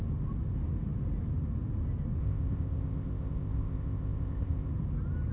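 Steady low rumble inside an Airbus A320 cabin in flight: engine and airflow noise heard from a window seat over the wing.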